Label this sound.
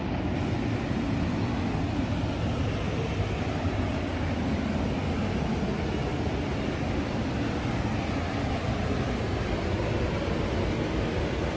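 weir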